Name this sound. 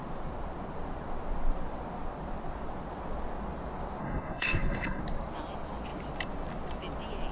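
air rifle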